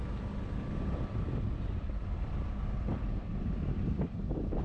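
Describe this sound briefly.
Wind buffeting the microphone: a heavy, gusty low rumble with a faint steady hum underneath.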